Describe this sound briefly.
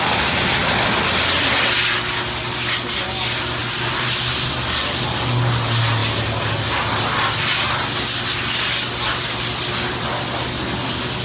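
Pressure washer running, its motor humming steadily under the hiss of the water jet spraying onto a car's body panel.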